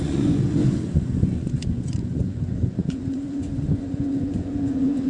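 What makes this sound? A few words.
vehicle engine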